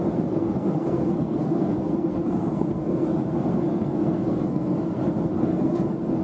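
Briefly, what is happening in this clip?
Steady cabin noise inside a Boeing 737-800 in flight: the drone of its jet engines and the rush of air past the fuselage, with a steady low hum running under it and a few faint ticks.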